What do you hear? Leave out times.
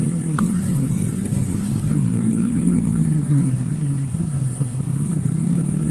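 An engine running.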